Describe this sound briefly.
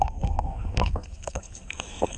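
Lake water sloshing and gurgling around a swimming dog and the camera on its back.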